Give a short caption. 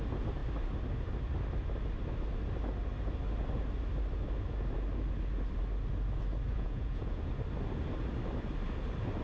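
Steady low rumble of an SUV driving slowly, heard from inside the cabin: engine and tyre noise.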